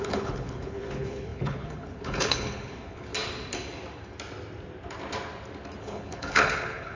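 A key turning in a metal door lock, with latch clicks and a rattle of the handle and key tag. Then a few scattered sharp clicks and knocks; the loudest comes near the end.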